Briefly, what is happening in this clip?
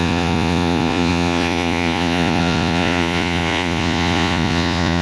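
Sonalika DI-50 RX tractor's diesel engine running steadily under load as it drags a tilling implement through a flooded paddy field, its pitch bending slightly now and then.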